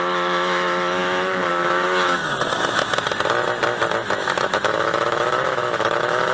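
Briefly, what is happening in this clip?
45 hp two-stroke boat engine running at speed under way.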